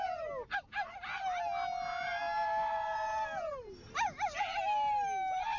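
People howling like wolves, several high voices overlapping in long wavering howls that slide down in pitch at the end. One howl is held for over two seconds in the middle, and shorter, wobbling howls follow.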